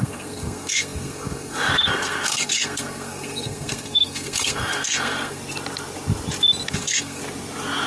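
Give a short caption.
Camera shutters firing from several cameras: a scatter of sharp clicks at irregular intervals, some in quick runs of two or three, as the leopards are photographed.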